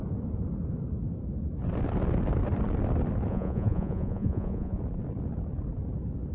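Explosion: a deep rumble that swells into a louder blast about two seconds in, then a long, slowly fading rumble.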